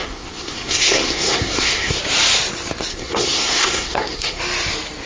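Rustling of a nylon pop-up cat tunnel being disturbed, with a few sharp clicks, the loudest about four seconds in.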